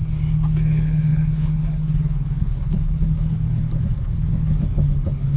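A motor running with a steady low hum, with a few faint light clicks over it.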